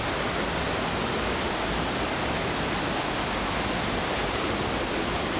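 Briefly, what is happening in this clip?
Mountain stream cascading over granite in a narrow rock gorge: a steady, unbroken rush of falling water.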